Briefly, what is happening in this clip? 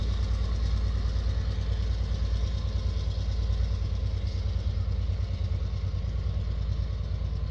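TasRail TR-class diesel locomotives running light engine, a steady low diesel rumble as they pull away up the hill.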